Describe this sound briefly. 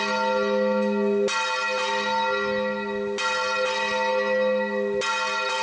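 A 368 kg church bell swinging right over in full rotation (volteo).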